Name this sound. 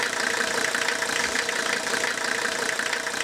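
engine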